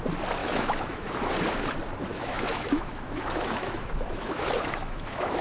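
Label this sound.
wading footsteps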